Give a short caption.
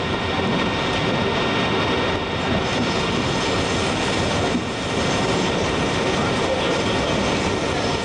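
New York City Subway 7 train running at speed on elevated track, heard from inside the car: a steady rolling noise of steel wheels on rail with occasional clacks and a steady high-pitched whine.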